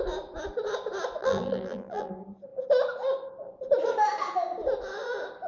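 Toddler laughing in repeated bursts.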